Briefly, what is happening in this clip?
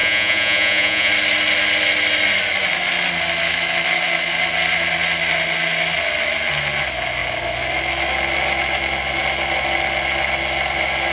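Hanpose 775 brushed DC motor running unloaded, a steady whine.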